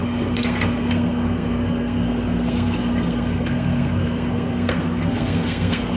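Steady low electrical hum of a room appliance, with a few soft rustles and clicks from food and a paper napkin being handled about half a second in and again near the end.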